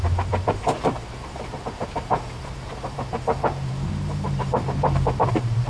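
Irregular short clicks and taps, in quick clusters, over a low steady hum.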